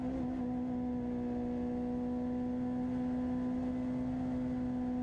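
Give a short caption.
A racing car's engine heard from inside its stripped, roll-caged cabin, held at steady revs while driven hard.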